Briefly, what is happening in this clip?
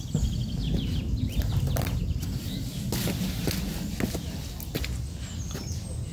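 Outdoor lakeside ambience.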